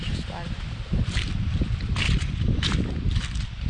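Wind buffeting the action camera's microphone: a steady low rumble, with scattered short crackles over it.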